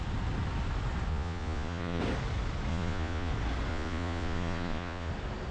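Wind rumbling on the microphone during a ride on a folding bicycle, mixed with city traffic noise. About two seconds in there is a brief louder whoosh.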